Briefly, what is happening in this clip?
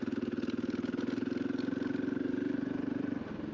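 KTM dirt bike engine running at a low, steady throttle with a fast pulsing note.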